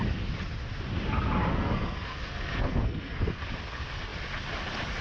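Wind buffeting the microphone of a skier moving downhill, with the hiss and scrape of skis running over groomed snow. There are a few sharper, louder scrapes about three seconds in.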